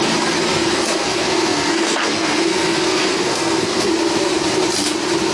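Stick arc welding on a steel tube frame: a steady hiss with a low hum underneath, broken by a few sharp metallic clicks.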